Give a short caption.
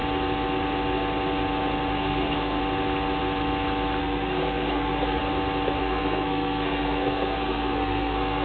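Steady electrical hum made of several steady tones, with a faint hiss and a couple of faint clicks.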